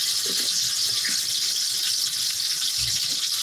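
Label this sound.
cooking pot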